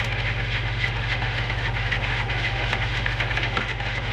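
Wire balloon whisk beating eggs, sour cream and melted butter in a plastic mixing bowl: a fast, steady rattle and scrape of the wires against the bowl, over a low steady hum.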